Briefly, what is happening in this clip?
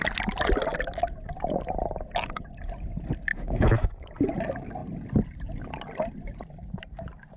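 Sea water splashing and gurgling around a diver going under the surface.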